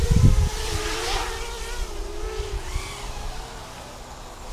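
FPV miniquad racing drone's electric motors and propellers buzzing at a distance, the pitch wavering with throttle and fading out near the end as the quad moves away.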